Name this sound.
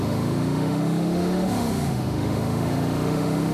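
motorcycle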